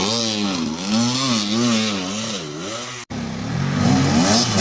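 Engine revved up and down over and over in quick blips. About three seconds in it cuts off sharply, and an engine running at a steadier pitch follows.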